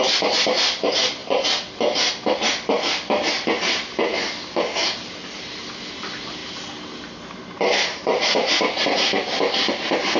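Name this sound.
steam iron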